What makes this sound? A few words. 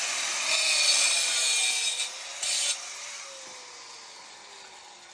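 power tool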